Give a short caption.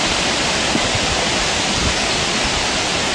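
Steady, even hiss of background noise, unchanging throughout.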